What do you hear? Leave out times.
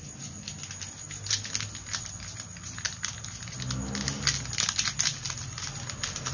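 Plastic instant-noodle seasoning sachets crinkling and rustling as they are handled and emptied over the noodles, with many small irregular crackles.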